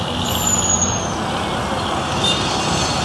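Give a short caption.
Busy road traffic with motorcycles and minibuses passing: a steady rumble of engines and tyres.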